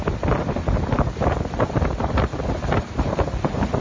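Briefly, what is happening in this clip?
Heavy wind buffeting the microphone aboard a boat under way, mixed with the rush of water past the hull.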